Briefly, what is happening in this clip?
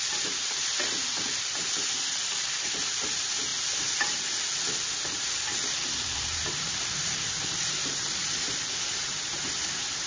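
Snail meat stir-frying in hot lard over high heat: a steady sizzle, with irregular scraping strokes as it is stirred in the pan.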